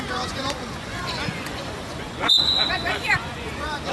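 A referee's whistle blown once, a short high blast about two and a half seconds in, over faint distant voices from the field and sideline.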